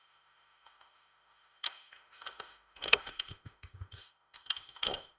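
Computer mouse clicks and keyboard keystrokes: a few single clicks, then a quick run of keystrokes in the middle and more clicks near the end.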